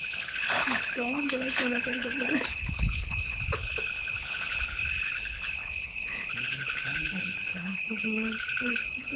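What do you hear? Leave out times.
Night chorus of crickets and frogs.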